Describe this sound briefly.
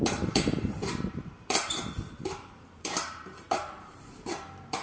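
Adjustable spanner clinking and scraping against the steel bracket and bolts of a satellite dish mount as the bolts are loosened.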